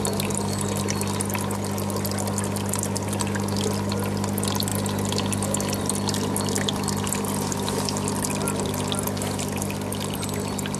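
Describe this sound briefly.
Water trickling and splashing down a homemade rock-wall waterfall in a vivarium, with many small splashes. A steady low hum runs underneath from the small submersible pump that feeds it.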